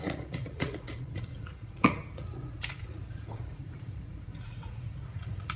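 Mustard seeds spluttering in hot coconut oil in a small tempering ladle: scattered sharp pops and crackles, the loudest about two seconds in, over a steady low hum.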